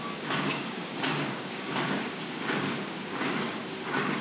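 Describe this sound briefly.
Handkerchief-tissue packing machines running.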